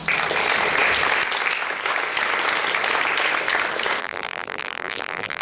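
Audience applauding: the clapping starts suddenly just after the beginning and dies away near the end.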